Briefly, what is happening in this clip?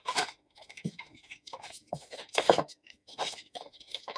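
Paper cards and cardboard album packaging being handled: irregular rustling, sliding and light taps of cards, a CD and a cardboard sleeve, with brief pauses between.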